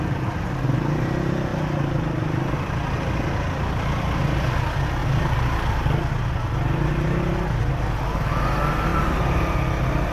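Congested city road traffic heard from a slow-moving motorcycle: the bike's small engine and the surrounding cars, motorcycles and a truck running steadily at crawling speed.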